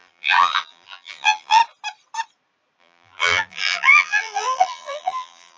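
Women laughing hard. First comes a quick run of short, high giggles, then a brief pause, then louder laughter that slides up and down in pitch like squeals.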